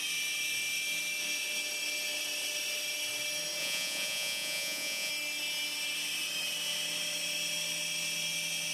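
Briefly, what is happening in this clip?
Laguna Swift CNC router cutting 1/2-inch plywood: a steady, high spindle whine over the rush of the cut. Under it the machine's drive motors hum, holding one pitch for long stretches.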